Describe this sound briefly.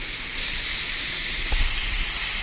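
Waterfall pouring onto rock close by, a loud steady rushing hiss of falling and splashing water.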